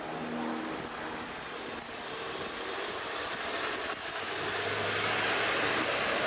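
City street traffic: a steady hum of passing vehicles, with a low engine drone coming in about four and a half seconds in.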